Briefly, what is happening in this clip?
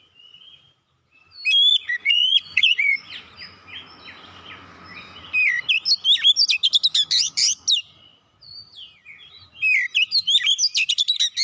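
Oriental magpie-robin singing in full voice.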